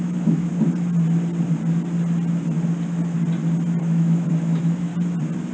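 Boat motor running steadily, a low even hum, with a few faint knocks.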